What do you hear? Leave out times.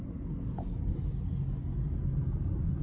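Car driving, heard from inside the cabin: a steady low road and engine rumble that grows louder as it goes.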